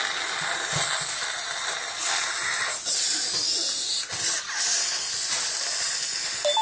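Breathy hissing and wheezing from a man sniffing and snorting hard through his nose after snorting a line of hot curry powder, with a short rising whistle-like squeal near the end.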